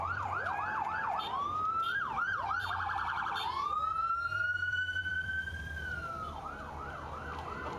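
Police motorcycle sirens passing close by. They switch from a yelp to a brief rapid warble, then to one long wail that rises and falls away, and go back to a yelp near the end, with a low engine rumble underneath.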